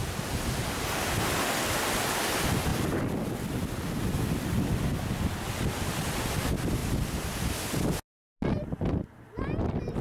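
Strong, gusty wind buffeting the microphone over the rush of ocean surf, the wind of an approaching tropical storm. The sound cuts out briefly near the end.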